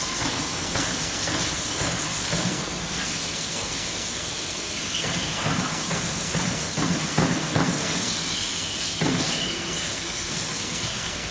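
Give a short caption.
Heavy-duty CNC machining center running: a steady loud hiss throughout.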